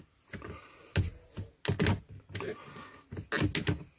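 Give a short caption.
A screwdriver prying a power window switch out of a car's plastic centre console.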